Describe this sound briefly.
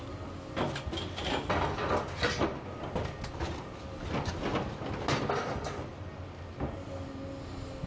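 Tracked demolition excavators' diesel engines running steadily.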